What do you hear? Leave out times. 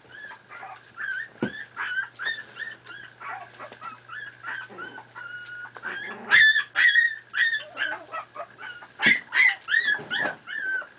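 Miniature pinscher puppies, about four and a half weeks old, whimpering and yipping as they play-wrestle. Many short high-pitched cries overlap.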